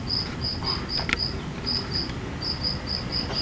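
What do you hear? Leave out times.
Insect chirping.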